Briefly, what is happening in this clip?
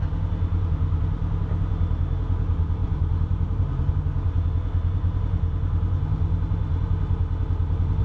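Polaris RZR side-by-side engine crawling a rocky trail in low gear, its revs rising and falling with the throttle.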